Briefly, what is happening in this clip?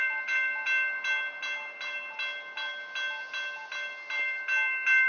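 Railroad crossing warning bell ringing in rapid, evenly repeated strikes, signalling an approaching light-rail train.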